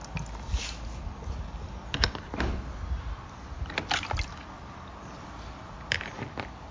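Small wet plastic toy animals being handled and set down on a tiled floor: scattered light taps and clicks, with water dripping and splashing as they come out of a bucket of water.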